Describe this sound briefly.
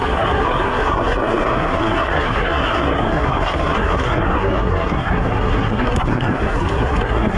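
Steady wind rushing over the microphone of a rider on the move, a constant loud rumble with a hiss on top.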